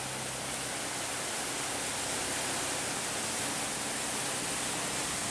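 Rushing, churning water from a steel cargo barge's bow wave as it pushes upstream through a sluice gate, with the barge's diesel engine running at full throttle underneath as a steady low tone. The sound is steady and grows slightly louder as the barge closes in.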